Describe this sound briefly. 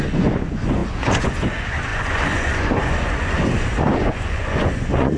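Wind rushing over a GoPro microphone during a fast mountain bike descent on a dirt track, with the tyres rumbling over the ground and the bike rattling and knocking over bumps now and then.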